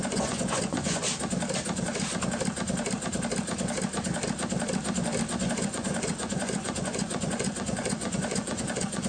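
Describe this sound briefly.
Scratch-built twin-cylinder model paddle-steamer engine running steadily on compressed air, a fast, even beat of air exhaust and clatter from its moving parts. Bob weights on the crankshaft stand in for the paddle wheels and give it a load to turn against so it runs smoothly.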